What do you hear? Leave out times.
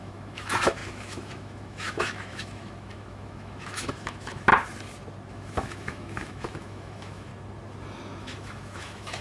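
Pages of a thin paper booklet being turned by gloved hands.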